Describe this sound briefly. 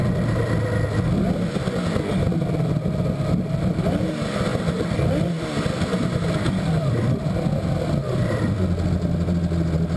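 1964 Evinrude Starflite V4 two-stroke outboard running in a test barrel.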